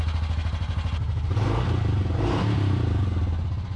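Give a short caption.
Honda Pioneer 500's single-cylinder engine running just after starting, on its newly installed Power Commander V fuel controller.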